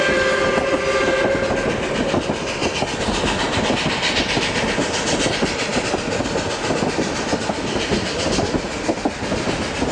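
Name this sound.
steam whistle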